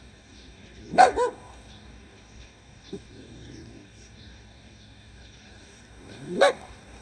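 A dog barking: a quick double bark about half a second in, then a single bark near the end.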